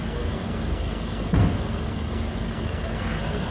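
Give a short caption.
Street ambience.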